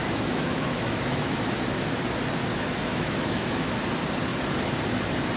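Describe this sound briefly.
Steady rushing noise of falling water, like a small indoor waterfall or water feature, with a faint low hum underneath.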